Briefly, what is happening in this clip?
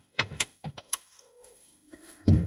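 Wooden cabinet and closet doors and their latches in a camper van being opened and shut and handled: several separate bursts of knocks, clicks and rattles, with silence between them.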